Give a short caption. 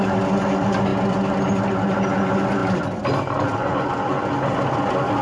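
Electric rebar bending machine's motor and gearbox starting abruptly and running with a steady hum as the turntable bends a steel bar.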